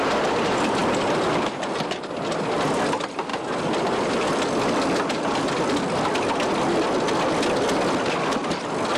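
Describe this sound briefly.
Small narrow-gauge locomotive running along the track, heard loud and close from on board: a steady, unbroken running noise.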